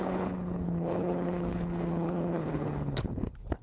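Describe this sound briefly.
Electric motor and propeller of a small foam RC plane, heard from the plane's own camera.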